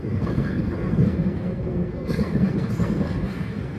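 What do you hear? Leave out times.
Class 66 diesel-electric locomotive with its two-stroke V12 running as it hauls the Royal Scotsman coaches past, with a continuous rumble and the wheels clicking over rail joints.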